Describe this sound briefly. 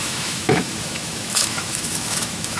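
Thin paper crinkling and rustling as fingers twist and roll small pieces by hand.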